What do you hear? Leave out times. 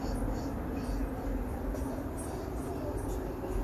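Steady low rumble of outdoor background noise.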